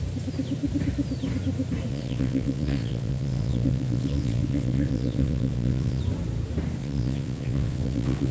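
A small engine running with a low, rapid, even pulse of about seven beats a second that fades and returns. Thin high bird chirps repeat faintly over it.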